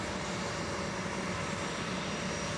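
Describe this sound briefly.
A-10 Thunderbolt II's twin turbofan engines running steadily at taxi power: a continuous jet rumble with a steady whine on top.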